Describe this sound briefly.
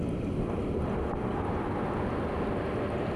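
A steady rushing noise with no rhythm or tone.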